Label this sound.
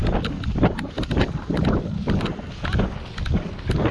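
horse hooves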